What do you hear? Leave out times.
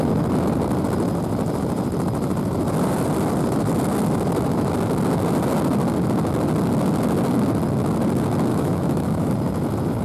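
Helicopter engine and rotor running steadily in flight, heard loud from inside the cabin, with a faint high steady whine above the noise.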